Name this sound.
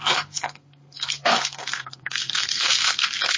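card pack wrapper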